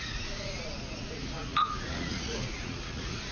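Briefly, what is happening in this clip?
Small electric motors of Mini-Z LM-class RC cars with 70-turn motors whining faintly, rising and falling in pitch as the cars speed up and slow down around the track, over a steady hiss.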